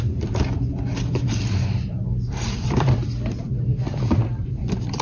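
Cardboard action-figure boxes handled on a wire peg rack: light rustling and scraping with a few short knocks, the sharpest near the end, over a steady low hum.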